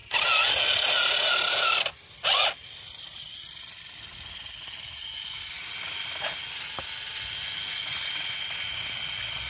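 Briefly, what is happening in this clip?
Toy RC cars' small electric motors and gearboxes whining in short on-off bursts as they are throttled.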